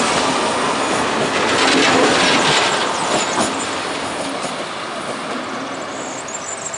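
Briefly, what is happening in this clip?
ZSSK class 671 double-deck electric multiple unit passing close.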